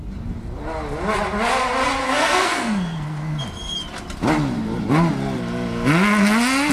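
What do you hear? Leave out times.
Off-road rally buggy's engine racing past, revving up and dropping back again and again through gear changes and lifts.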